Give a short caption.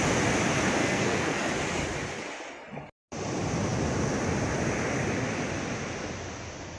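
Sea surf breaking and washing in among concrete breakwater blocks: a rush of water that swells and fades.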